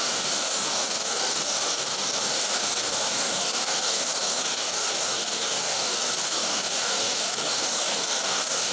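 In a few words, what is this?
stream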